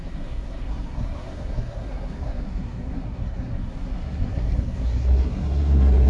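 Steady low rumble of street traffic. Over the last second or two a car engine grows louder as a sedan drives past close by.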